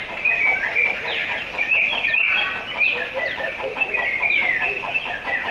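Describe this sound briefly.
Morning chorus of several birds calling together: many quick downslurred chirps repeating over and over.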